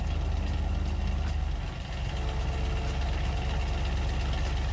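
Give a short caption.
Chevrolet Camaro's engine idling steadily, heard from behind near the exhaust.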